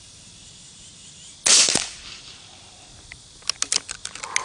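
A single shot from an Ataman M2r Ultra Compact X .22 regulated PCP air rifle, a sharp crack about one and a half seconds in, followed a third of a second later by a second, quieter crack. A run of light clicks and taps comes near the end.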